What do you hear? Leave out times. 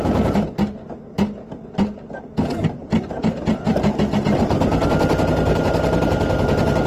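Brother PE800 embroidery machine sewing an appliqué placement stitch: a fast, even rattle of needle strokes over a steady whine.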